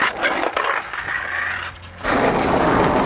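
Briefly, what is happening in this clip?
Skateboard wheels rolling steadily over smooth concrete, with a few sharp clacks of the board along the way.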